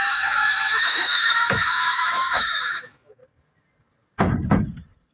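A dense hiss with a few soft thuds that cuts off abruptly about two and a half seconds in, followed by two heavy knocks a third of a second apart and a faint third knock near the end.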